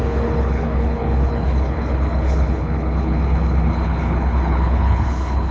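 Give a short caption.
EXO commuter train's diesel locomotive arriving.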